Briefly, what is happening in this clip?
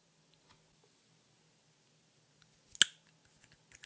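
Small plastic makeup containers and beads clicking and tapping against a glass baking dish.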